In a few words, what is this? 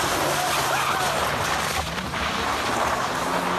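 pickup truck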